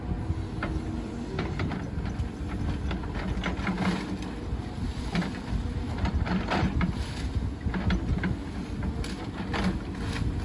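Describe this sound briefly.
CAT 311F excavator's diesel engine running under load while its grapple saw grabs and drags brush, with branches snapping and crackling over and over.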